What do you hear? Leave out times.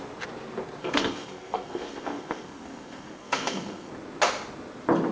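Scattered sharp knocks and clicks over a steady low hiss.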